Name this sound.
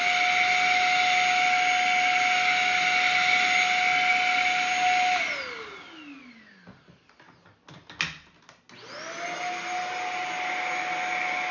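vacuum cleaner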